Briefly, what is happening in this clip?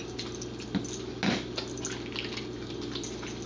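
Corgi eating wet food off a plate: a steady run of smacking, lapping and licking.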